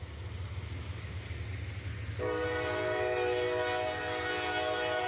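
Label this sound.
train horn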